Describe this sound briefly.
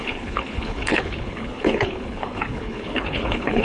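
Mountain bike rolling over a dirt and gravel trail: tyres crunching, with scattered sharp ticks and rattles from stones and the bike.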